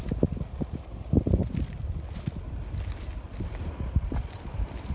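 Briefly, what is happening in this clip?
Wind buffeting a phone microphone outdoors: an uneven, gusting low rumble.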